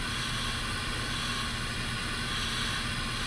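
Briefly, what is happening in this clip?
Steady background hiss with a faint low hum: room tone.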